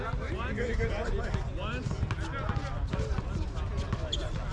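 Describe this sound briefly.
A basketball bouncing repeatedly on an outdoor hard court during play, the bounces coming at irregular intervals, with players' voices calling out across the court.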